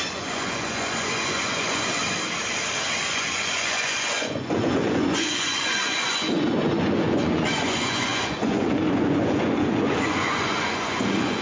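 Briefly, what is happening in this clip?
Double-stack intermodal well cars rolling slowly past close by, their wheels rumbling and clacking on the rails. High-pitched wheel squeal comes and goes several times.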